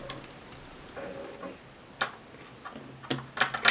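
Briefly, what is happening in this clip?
Irregular small clicks and taps of a plastic pry tool and fingers working on an opened mobile phone's frame and circuit board.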